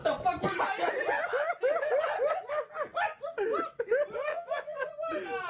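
A man laughing hard in quick, high-pitched bursts. The laughter breaks out suddenly at the start and keeps going, with a brief catch of breath near the end before it picks up again.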